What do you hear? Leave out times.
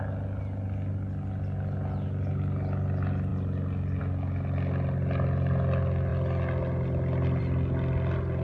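An engine running steadily with a constant pitch.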